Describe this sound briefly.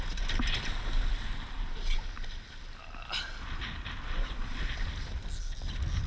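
Wind noise on the microphone over the rush and splash of water along a Laser sailing dinghy's hull, with spray coming over the bow in strong wind.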